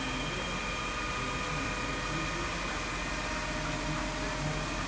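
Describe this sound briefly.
Fountain jets splashing into a stone basin: a steady, unbroken rush of falling water.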